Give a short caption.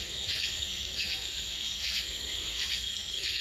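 Chorus of night insects.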